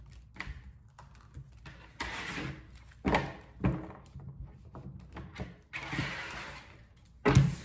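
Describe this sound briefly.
A deck of tarot cards being shuffled by hand: a stream of quick light card clicks.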